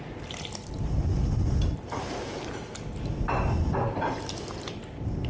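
Sago pearls (mutiara) in syrup being tipped and spooned into a ceramic bowl of ice cubes, avocado and nata de coco: soft wet squelching and dripping, with a few light knocks about three and a half seconds in.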